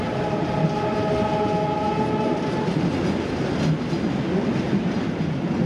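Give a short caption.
Heritage trains running side by side, wheels rumbling and clattering on the track.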